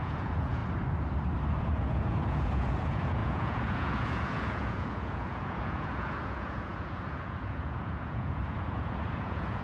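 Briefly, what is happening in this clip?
Steady outdoor rushing noise.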